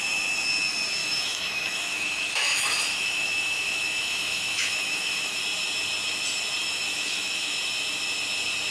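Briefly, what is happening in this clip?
Hoover washing machine running in a suds lock, with too much foam in the drum: a steady mechanical run with a high whine, broken by a few sharp clicks and knocks.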